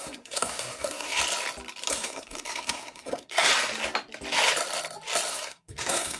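Dubble Bubble gumballs pouring from a cardboard box into a glass vase, rattling and clinking against the glass in uneven waves as the box is tipped.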